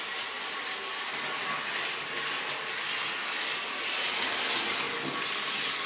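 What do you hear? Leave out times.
Märklin HO scale model locomotive running on metal track: a steady motor whine with the rolling rattle of its wheels, swelling and easing as it comes near and moves away. Its motor runs on freshly replaced brushes.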